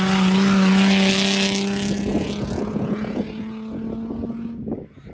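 A Nissan Patrol rally 4x4 drives past close by under power, its engine running loud and steady. The engine is loudest for the first two seconds, then weakens as it moves off and fades out about five seconds in.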